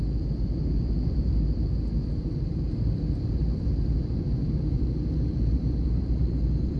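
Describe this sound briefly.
Airbus A321 cabin noise on approach: a steady low rumble of engines and airflow.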